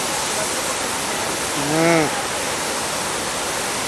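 Steady rush of the Kaveri river pouring over the low check-dam weir of Balmuri falls. About two seconds in comes one short voice call that rises and falls in pitch.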